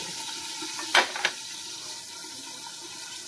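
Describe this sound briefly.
Whole fish frying in oil in a skillet.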